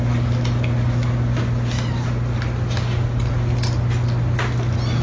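Kittens meowing while they play, with short clicks and scuffles of claws on a wooden floor, over a steady low hum.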